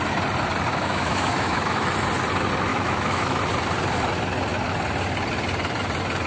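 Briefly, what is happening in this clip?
Several tractors' diesel engines running together in a steady, dense drone.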